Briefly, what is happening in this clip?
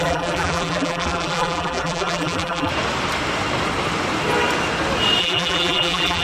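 Busy road traffic running steadily.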